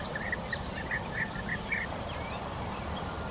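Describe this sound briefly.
Outdoor field ambience: a steady background of insects, with repeated bursts of short, high chirps from crickets or small birds and softer lower calls now and then. It starts after a brief silence.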